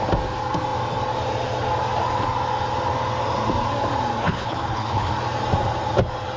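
A steady drone with a low hum runs throughout, and a few light clicks sound over it, fitting screws rattling in small plastic organizer bins as they are handled.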